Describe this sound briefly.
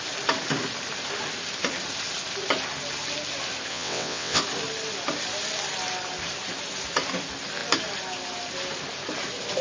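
Bitter gourd slices and leaves sizzling in a wok as a metal spatula stirs and turns them.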